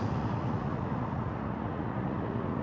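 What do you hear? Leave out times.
Airbus A320's twin jet engines at takeoff thrust.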